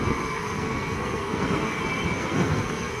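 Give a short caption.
Empty intermodal container flat wagons rolling past on the main line: a steady running noise of wheels on rail and bogies.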